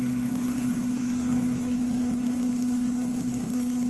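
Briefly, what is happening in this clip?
An 8 hp Little Wonder leaf blower mounted on a Kubota compact tractor's three-point hitch, running steadily along with the tractor's engine as it blows leaves.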